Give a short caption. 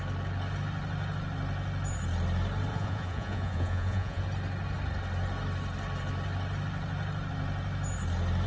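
Heavy diesel engine of earth-moving machinery running steadily at a low, even drone.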